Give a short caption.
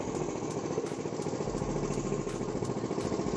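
Small engine running steadily, driving a belt-driven stainless-steel sugarcane peeling machine as cane stalks are fed through its blades.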